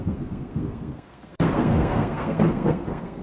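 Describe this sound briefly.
Thunderstorm: thunder rumbling over rain, dying down.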